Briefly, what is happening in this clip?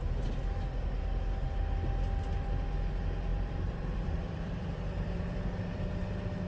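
Car being driven, heard from inside the cabin.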